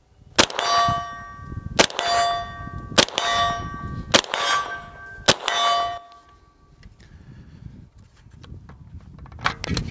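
Five single shots from a 9mm CZ Scorpion EVO 3 S1 carbine, a little over a second apart. Each shot is followed by the ringing clang of an AR-500 steel target hit at about 50 yards.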